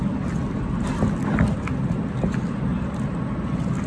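A steady low rumble underneath, with a few faint soft ticks and squelches as a silicone spatula stirs mayonnaise-and-cream-dressed macaroni salad in a glass bowl.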